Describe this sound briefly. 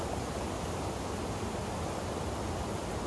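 Small waterfall and rapids pouring into a rock pool: a steady, even rush of falling water with no breaks.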